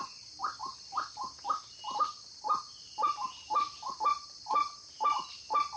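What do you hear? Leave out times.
White-breasted waterhen calling monotonously.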